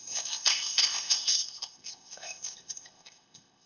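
Jewellery chains and bracelets clinking and jingling lightly as they are handled, with many small clicks that thin out after about two seconds and stop near the end.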